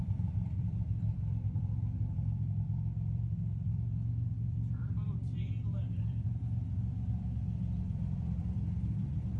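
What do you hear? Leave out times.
Turbocharged 4.1-litre stroker Buick V6 of a 1987 Regal Turbo T idling steadily.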